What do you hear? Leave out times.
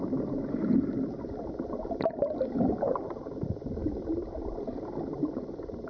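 Muffled underwater water noise picked up by a submerged camera: irregular gurgling and bubbling as a swimmer in a mermaid monofin moves past.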